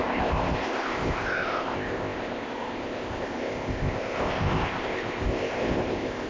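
Small waves breaking and washing on a sandy shore, with wind buffeting the microphone.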